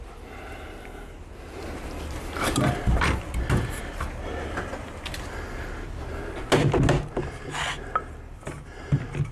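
Knocks and clatter of a wood block and tools being handled and set down on a wooden workbench. There are a couple of knocks about three to four seconds in, the loudest cluster of knocks about seven seconds in, and lighter clicks near the end.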